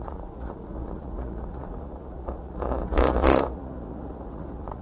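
Car's road noise heard from inside the cabin: a steady low tyre-and-engine rumble, with a brief louder rushing swell a little past two and a half seconds in. It fades out just before the end.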